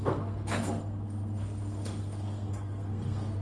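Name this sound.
café clatter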